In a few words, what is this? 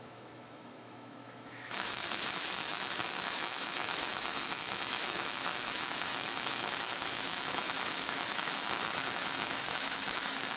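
welder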